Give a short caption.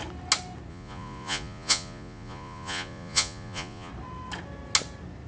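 Alienware Aurora R5's DVD drive mechanism cycling on its own.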